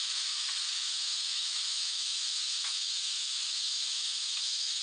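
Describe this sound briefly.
A chorus of cicadas in the park trees.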